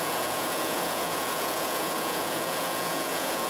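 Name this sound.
propeller aircraft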